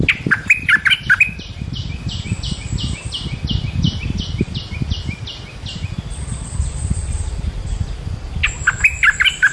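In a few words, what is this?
bulbul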